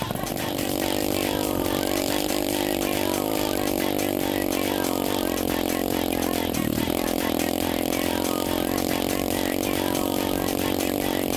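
Dirt bike engine running at steady revs under the rider, with a brief break about halfway through before it picks up again, and louder near the end.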